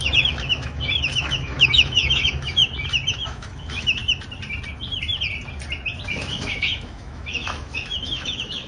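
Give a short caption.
A brood of young chicks peeping continuously, many short high cheeps overlapping with hardly a break. A low rumble and some scratchy rustling sit underneath.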